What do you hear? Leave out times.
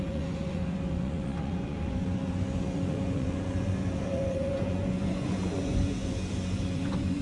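Volvo EC220E excavator heard from inside the cab: the diesel engine running steadily under load while the hydraulics work through a dig-and-dump cycle.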